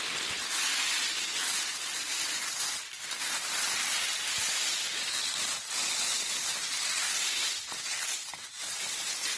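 Dry fallen beech leaves rustling and crunching in repeated bursts as a hand brushes them aside.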